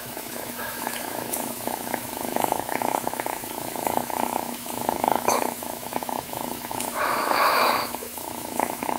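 Kitten purring faintly and steadily while licking a dog's face. A louder breathy sound lasts about a second, about six and a half seconds in.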